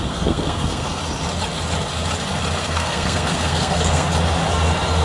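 Kubota DC-60 rice combine harvester running while it harvests, a steady mechanical drone with a low hum that pulses about twice a second, growing louder as the machine comes close.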